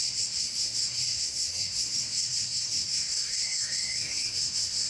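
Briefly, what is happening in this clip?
Chorus of insects trilling: a steady, high, fast-pulsing buzz that grows slowly louder.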